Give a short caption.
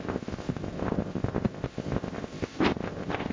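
Strong, gusty thunderstorm gust-front wind buffeting the camera microphone, loud throughout and surging and easing from moment to moment.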